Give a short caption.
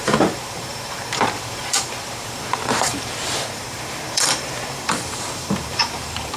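Scattered, irregular clicks and knocks of plastic Lego parts being handled.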